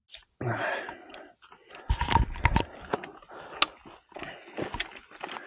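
Mountain bike rolling fast over a dirt forest trail: an irregular clatter of clicks and knocks from the tyres hitting roots and rocks and the bike rattling over them, starting about half a second in.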